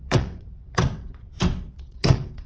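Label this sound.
slime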